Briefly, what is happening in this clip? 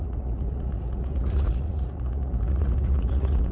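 Truck driving along a road, heard from inside the cab: a steady engine drone with tyre and road rumble.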